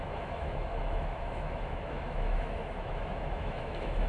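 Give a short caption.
Passenger train running, heard from inside the carriage: a steady rumble of wheels on rails, with a faint steady hum and a few slightly louder knocks.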